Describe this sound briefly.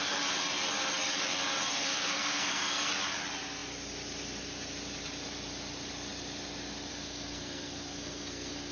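Janilink carpet extractor's vacuum motor running steadily, with a shifting rubbing whoosh as the hand tool is worked over the carpet pile.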